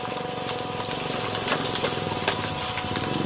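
Hydraulic bottle baling press's power pack running with a steady hum, its motor-and-pump note growing stronger about two and a half seconds in, with scattered sharp clicks and crackles over it.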